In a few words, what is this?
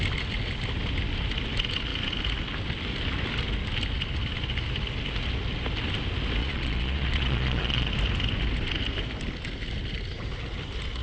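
wind and tyres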